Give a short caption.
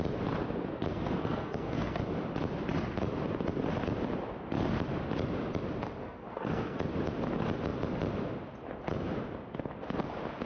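Fireworks and firecrackers going off in a dense, unbroken barrage of overlapping bangs and crackles.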